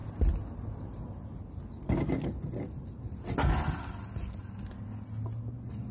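Metal-framed glass skylight handled and set down on asphalt shingles: a light knock, some scuffing, then a sharp knock with a short ringing after it about three and a half seconds in.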